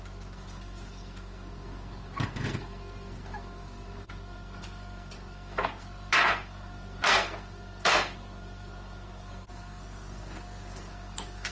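Wooden boards knocking and clattering as they are handled and dropped onto a scrap pile on a concrete floor, with three loud wooden clacks a little under a second apart in the middle, over a steady hum.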